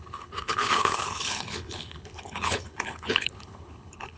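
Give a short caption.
Close-up eating sounds.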